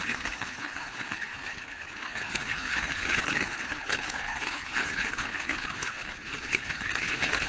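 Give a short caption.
Slot car's small electric motor whining continuously as it laps the track, slowed down to 60% speed; the pitch wavers up and down and there are frequent small clicks and rattles.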